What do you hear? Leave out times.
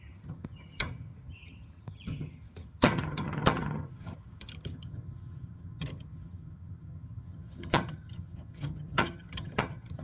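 Metal tools and parts clanking and knocking irregularly while a tractor's replacement PTO half shaft, U-joint and yoke are fitted.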